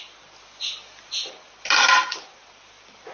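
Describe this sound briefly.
A plate clattering and clinking against an earthenware pot as cut sardine pieces are tipped in.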